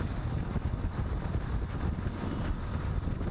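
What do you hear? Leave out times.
Wind buffeting the microphone of a moving motorcycle, mixed with its engine and road noise at a steady cruise.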